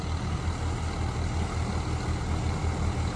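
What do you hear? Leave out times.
Swaraj 855 tractor's diesel engine running steadily under load, driving a straw reaper off its power take-off, with the reaper's machinery running along with it.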